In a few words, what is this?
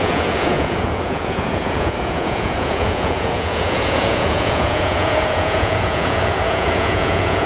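jet airliner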